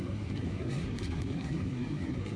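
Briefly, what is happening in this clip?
Airbus A320 cabin noise during the climb after takeoff: jet engines and airflow making a steady low rumble, with a faint steady whine above it.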